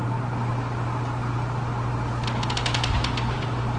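Steady low background hum of a small room, like a fan or appliance running, with a quick run of about ten faint high clicks about two and a half seconds in.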